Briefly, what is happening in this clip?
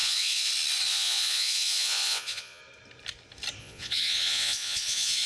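Ryobi angle grinder with a cut-off disc cutting through a rusty steel rod, a steady high-pitched whine and grinding.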